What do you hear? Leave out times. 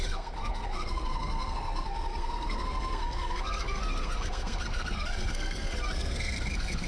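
Electric motor and geartrain of a 1/10-scale RC rock crawler whining under throttle on a dirt climb, the pitch wandering up and down with speed.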